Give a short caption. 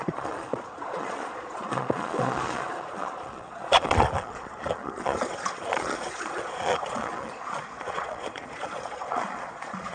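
Water sloshing and splashing as people wade chest-deep through a flooded cave passage, with a few sharp knocks.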